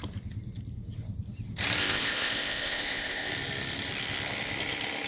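Electric fillet knife switched on about one and a half seconds in, its motor and reciprocating blades running with a steady buzz as it goes into a walleye.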